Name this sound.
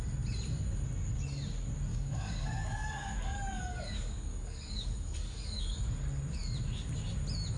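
rooster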